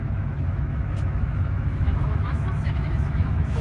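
Steady low rumble of a minibus's engine and road noise, heard from inside the cabin while it drives, under faint talk among the passengers.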